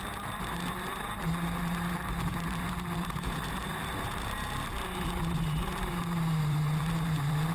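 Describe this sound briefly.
Onboard sound of a TM 125 cc two-stroke KZ2 shifter kart engine at racing speed.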